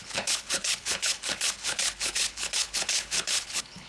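Green apple being grated on a plastic julienne grater with metal teeth: quick, even rasping strokes, about five a second, that stop shortly before the end.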